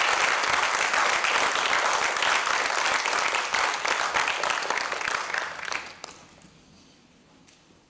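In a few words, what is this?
applause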